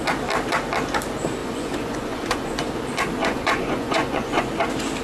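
White soft pastel stick being scraped in short strokes to shave off powder: a string of sharp scratchy clicks, a few a second, with a pause of about a second partway through.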